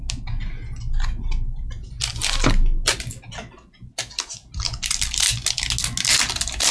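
Trading cards clicking and sliding against each other as they are handled. Then, from about four and a half seconds in, the silver foil wrapper of a Panini Select trading-card pack crackles loudly in a dense run as it is torn open.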